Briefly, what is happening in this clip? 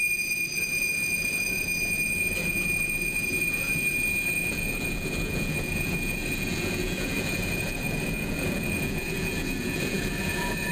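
Steel wheels of empty coal hopper cars squealing as they roll through a curve. A long, steady, high-pitched squeal that falls slightly in pitch, over the low rumble of the passing cars.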